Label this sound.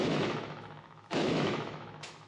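gunshot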